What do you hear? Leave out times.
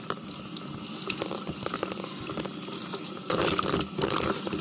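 Kitchen tap running steadily into the sink, with irregular louder splashes and swishes as hair is rinsed under the stream.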